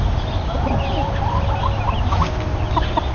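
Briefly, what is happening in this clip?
A flock of chickens clucking, with many short high peeps from young chicks among them, over a steady low rumble.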